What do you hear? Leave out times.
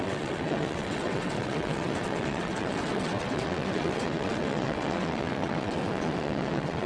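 Freight train's open-top hopper cars rolling past close by: a steady rumble and rush of steel wheels on the rails.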